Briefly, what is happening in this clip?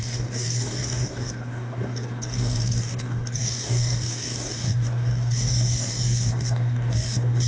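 Metal lathe running, turning a threaded pipe fitting, with a steady low motor hum and a higher hiss.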